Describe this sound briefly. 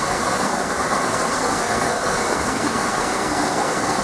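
Peppercorn A1 Pacific steam locomotive 60163 Tornado standing at a station platform with steam up: a steady, loud hiss and rumble of steam that does not change.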